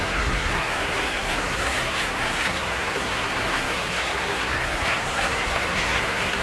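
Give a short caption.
Steady rush of river water pouring over rocky falls, with a few faint clicks.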